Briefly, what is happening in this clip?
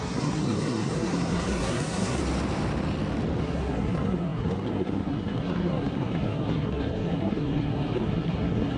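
Fox-body Mustang drag car's engine revving up into a long, loud burnout with the rear tyres spinning.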